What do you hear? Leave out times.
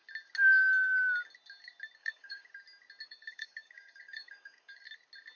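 Bell on a Segugio hunting hound's collar jingling steadily, with many small rapid tinkles, as the dog works through the grass.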